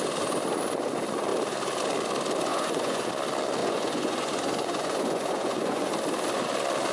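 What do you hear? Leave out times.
AS350 Squirrel helicopter's rotor and turboshaft engine in flight, carrying a 500 kg barrel on a 7 m underslung sling.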